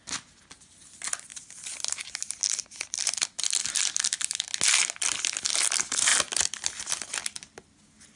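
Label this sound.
card pack wrapper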